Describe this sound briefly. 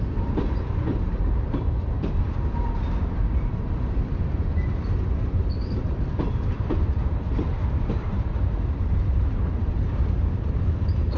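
Norfolk Southern freight train's cars rolling past: a steady low rumble with scattered clicks and clanks of wheels over the rail joints, and a few brief high wheel squeals.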